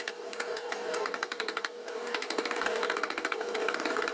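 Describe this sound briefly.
A ceramic pestle crushes and grinds trichloroisocyanuric acid pool chlorine tablets in a ceramic mortar.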